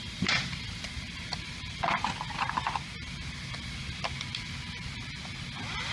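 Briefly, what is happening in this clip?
Pneumatic screwdriver driving the head screws of a diaphragm pump one after another.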